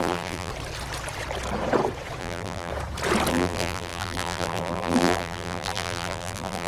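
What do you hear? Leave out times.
Running water splashing and gurgling.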